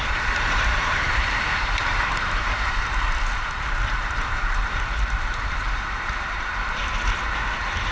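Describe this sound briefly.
Steady wind rumble on the microphone of a road bicycle in motion, with the hum of its tyres rolling on asphalt.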